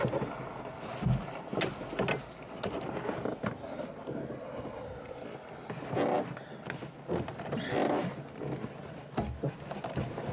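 Irregular clicks, knocks and short rustles of people moving about inside a stopped Jeep, over a faint steady hum.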